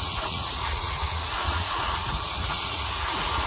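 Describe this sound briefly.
Small handheld hair dryer running.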